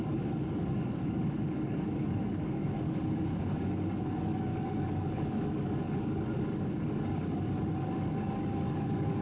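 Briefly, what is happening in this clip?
Steady engine and airflow drone inside a Boeing 777-200's cabin on final approach, its Rolls-Royce Trent turbofans running, with a faint whine that drifts a little in pitch.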